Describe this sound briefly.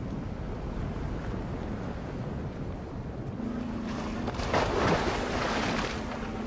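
Wind and sea noise on an open boat at sea.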